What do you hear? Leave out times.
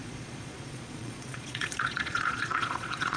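Black tea poured from a ceramic teapot into a porcelain teacup.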